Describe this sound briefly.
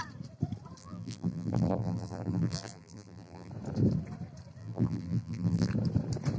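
Footsteps on a wet, muddy dirt road, an irregular run of short clicks and scuffs over rumbling wind on the microphone, with voices in the background.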